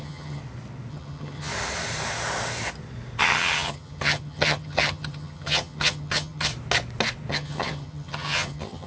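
An airbrush hisses in two bursts, a longer one and then a shorter, louder one, as paint is sprayed onto a taxidermy deer mount's face. Then come quick rubbing strokes, about three a second, as a pad is worked over the mount's face. A steady low hum runs underneath.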